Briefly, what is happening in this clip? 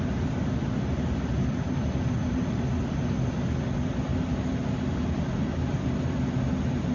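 Cabin noise inside an Embraer ERJ-145 climbing after takeoff: the steady, unbroken drone of its two rear-mounted Rolls-Royce AE3007 turbofans and the rush of air past the fuselage.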